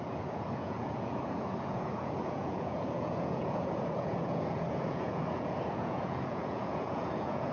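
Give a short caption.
Steady hum of distant city traffic.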